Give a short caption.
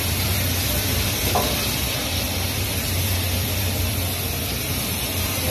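Oxy-fuel gas cutting torch on a chain-mounted pipe bevelling machine, its flame and cutting jet hissing steadily as it cuts a bevel around the pipe, with a steady low hum underneath.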